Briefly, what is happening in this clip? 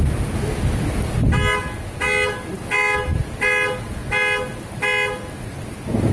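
Torrential rain pouring steadily.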